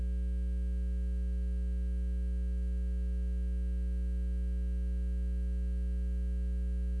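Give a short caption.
Steady electrical mains hum with its overtones, with a few faint brief sounds over it.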